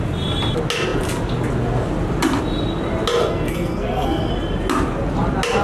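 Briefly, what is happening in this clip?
Eggs being cracked one after another into a large stainless steel bowl.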